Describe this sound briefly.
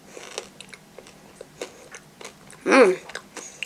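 Close chewing and crunching of a candy-shelled chocolate egg, with many small crunches throughout.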